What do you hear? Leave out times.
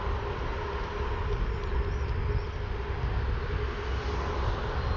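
Steady rush and low rumble of wind on the microphone of a two-wheeler in motion, with a steady hum from the vehicle underneath.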